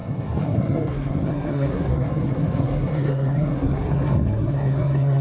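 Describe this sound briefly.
Helicopter flying overhead, its rotor and turbine running as a steady, loud drone whose pitch shifts slowly as it passes.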